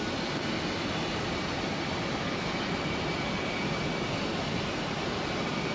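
Steady flight-deck noise of an Airbus A330 in descent: an even rush of airflow and ventilation with a faint high steady whine, and a single short click near the end.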